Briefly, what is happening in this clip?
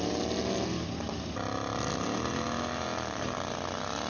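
Engines of racing lawn tractors revving hard, two engines at once, their pitch climbing and dropping as they accelerate down the strip.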